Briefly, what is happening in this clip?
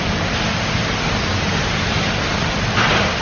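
Steady rushing background noise.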